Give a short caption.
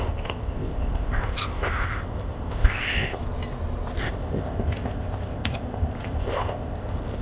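Close-miked chewing and biting: a person eating grilled catfish and raw onion by hand, with wet mouth clicks and smacks, over a steady low hum.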